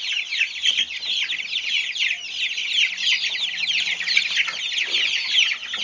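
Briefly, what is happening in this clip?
A brood of young Silkie chicks, about three weeks old, peeping all together: a dense, continuous chorus of many overlapping high, falling peeps.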